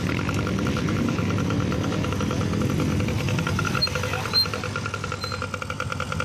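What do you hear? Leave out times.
Small 50cc mini dirt bike engine running steadily, its rapid firing rhythm heard throughout.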